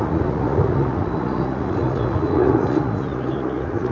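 Radio-controlled model airplane flying high overhead, its motor and propeller a steady distant drone amid outdoor noise.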